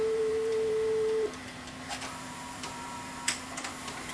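Steady test tone from a TV/VCR combo's built-in speaker as a bars-and-tone test tape plays; it cuts off suddenly about one and a half seconds in as the tape is stopped. After that a low steady hum remains, with a couple of faint clicks from the VCR deck.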